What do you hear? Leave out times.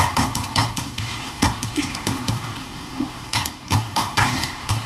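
Keys clicking on a low-profile aluminium computer keyboard as a child types in quick, irregular runs.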